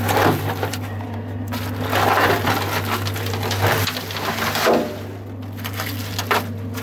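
Broken concrete rubble crunching and scraping inside a steel concrete mixer drum, in irregular bursts, over a steady low hum.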